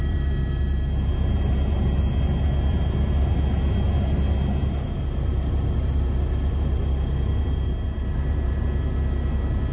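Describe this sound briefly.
Helicopter in flight heard from inside the cabin: a steady, loud low drone from the rotor and engine.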